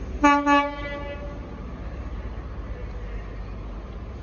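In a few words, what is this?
train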